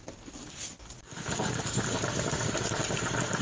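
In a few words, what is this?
boiling soup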